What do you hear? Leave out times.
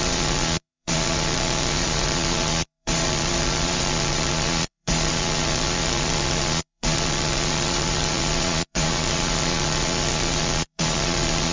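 Steady electrical mains hum with a hiss in the recording.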